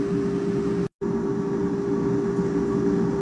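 Steady mechanical hum with a constant low tone, broken once by a brief dropout to silence about a second in.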